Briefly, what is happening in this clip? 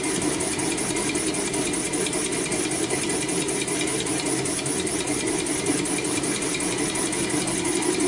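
Home-made rocking-beam model steam engine running fast on compressed air, a steady rapid chatter of exhaust beats and moving valve gear.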